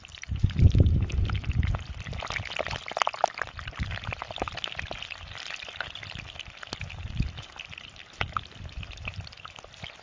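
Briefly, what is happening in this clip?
Potato-starch-coated loaches frying in a wide pan of hot oil.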